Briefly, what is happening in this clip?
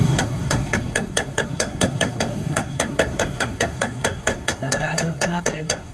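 Claw hammer striking a steel drift, driving a new ball bearing into the front wheel hub of a Bajaj RE three-wheeler.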